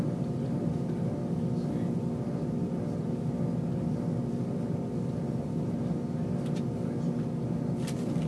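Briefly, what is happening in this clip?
Cabin noise of an ICE high-speed train running at speed: a steady rumble under a hum of several steady tones.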